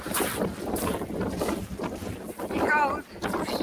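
Wind buffeting the microphone: a rough rushing noise that rises and falls. A short laugh comes about two and a half seconds in.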